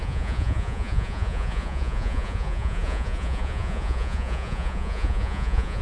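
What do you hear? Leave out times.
Open canal tour boat under way: the engine runs steadily with a low hum while the wake churns and splashes close behind the stern.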